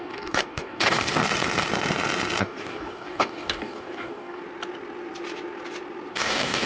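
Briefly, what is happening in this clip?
Electric arc welding on a small steel part.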